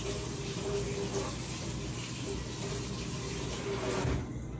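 Kitchen tap running in a steady stream, then shut off about four seconds in with a short knock.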